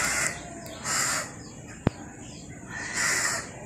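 A crow cawing three times, each harsh call about half a second long, with a single sharp click about two seconds in.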